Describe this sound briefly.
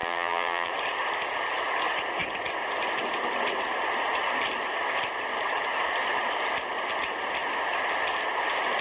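Downpour of rain falling steadily on a roof, an even hiss with no let-up.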